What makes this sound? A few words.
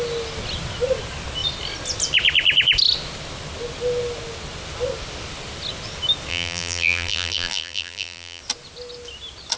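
birds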